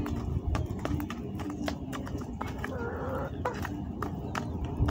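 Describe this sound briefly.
A fork mashing avocado and banana by hand, heard as faint, irregular clicks and taps.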